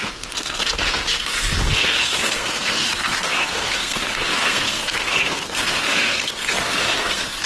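Cross-country skis hissing and scraping over a packed snow trail, swelling and fading with each stride, with scattered sharp clicks and a low thump about one and a half seconds in.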